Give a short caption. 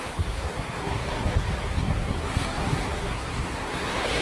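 Small waves washing onto a sandy shore.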